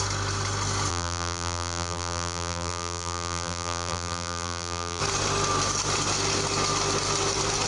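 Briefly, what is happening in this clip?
A tractor engine runs steadily while it drives a Welger small square baler picking up and baling hay.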